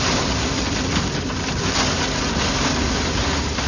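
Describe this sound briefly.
A car driving through a storm, heard from inside the cabin: the steady low rumble of engine and tyres on a wet road, with wind gusts and rain buffeting the car.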